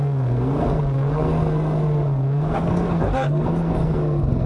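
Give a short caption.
Turbocharged Nissan GQ Patrol's TB42 petrol straight-six driving hard on a rough dirt track, its engine note rising and falling again and again as the revs change, with steadier stretches in between.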